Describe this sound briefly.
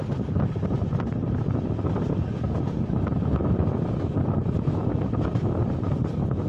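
Steady running noise of a train at speed, heard from an open doorway, with wind buffeting the microphone.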